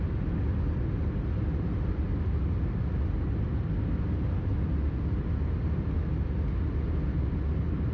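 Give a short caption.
Steady low rumble and rush of airliner cabin noise inside an Airbus A320-214 in descent: airflow over the fuselage and its CFM56 engines, heard from a window seat.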